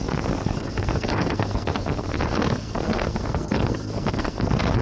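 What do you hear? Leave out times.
Heavy wind buffeting on the microphone of a BMW motorcycle-mounted camera at road speed, gusting unevenly, with the motorcycle engine's low steady drone beneath.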